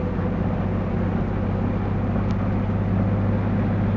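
Michigan 675 wheel loader's diesel engine running steadily under load, a low drone with a strong hum. It cuts off abruptly near the end.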